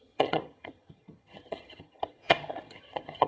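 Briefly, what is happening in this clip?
Knife chopping salad vegetables on a cutting board.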